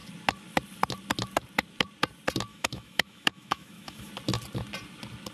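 Floured hand slapping and patting a soft dough ball in a metal basin: a quick, irregular run of wet slaps, several a second, that cuts off near the end.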